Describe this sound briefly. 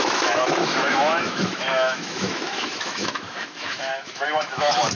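Low, indistinct talk of several people close by, with no clear words, broken by short pauses.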